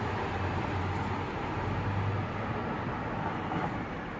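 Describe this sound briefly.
Steady rumbling background noise.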